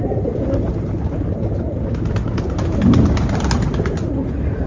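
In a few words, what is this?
pigeon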